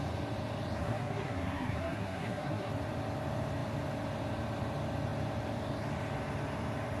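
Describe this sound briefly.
Twin-engine narrow-body jet airliner on landing approach, passing low overhead.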